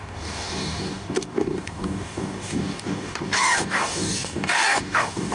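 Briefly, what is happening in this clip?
Hand air pump inflating the inner tube of a small pneumatic wheel.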